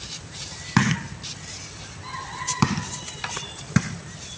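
Volleyball being struck by bare hands and arms during a rally: four sharp slaps, one to two seconds apart, the first the loudest.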